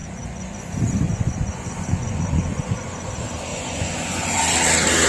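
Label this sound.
vehicle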